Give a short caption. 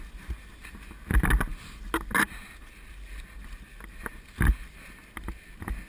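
Mountain bike riding over a leaf-covered forest singletrack: a steady rumble of tyres on the trail and wind on the mount.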